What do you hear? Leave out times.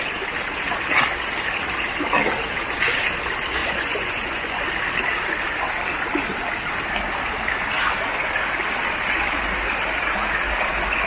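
Shallow stream running over stones: a steady rush of flowing water.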